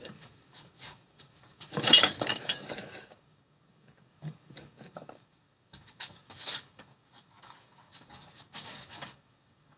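Small hard objects handled and set down on a workbench: a clatter of hard, slightly ringing knocks about one and a half seconds in, then scattered clicks, knocks and rustles of parts and wires being moved.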